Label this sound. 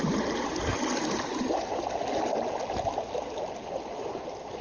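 wading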